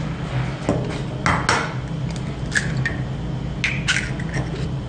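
A hen's egg being cracked for breakfast: two sharp knocks close together about one and a half seconds in, then lighter clicks as the shell is pulled apart over a glass bowl.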